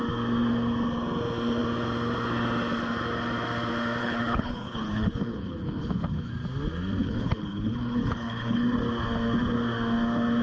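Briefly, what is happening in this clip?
Arctic Cat Tiger Shark 640 jet ski's two-stroke twin engine running under way.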